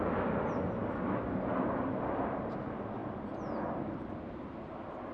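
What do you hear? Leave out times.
Twin GE GEnx-1B turbofans of a Boeing 787-8 at takeoff thrust as the airliner climbs away.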